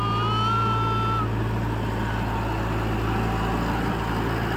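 An SUV's engine running with a steady low drone while driving off-road. A brief high whistle-like tone sounds over the first second and a half.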